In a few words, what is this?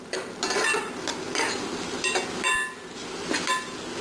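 spatula stirring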